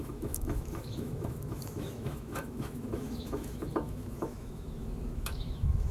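Screwdriver turning screws down into the top of a motorcycle fuel tank, with several faint clicks and scrapes of metal on metal over a steady low outdoor rumble.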